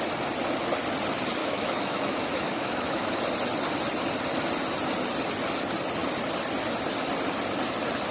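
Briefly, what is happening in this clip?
A small waterfall plunging into a rock pool: a steady, even rush of falling water that does not change.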